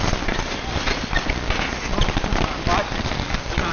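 Street hockey sticks and ball clacking on a hard tennis court, a fast, irregular run of sharp clacks and taps, with faint players' voices.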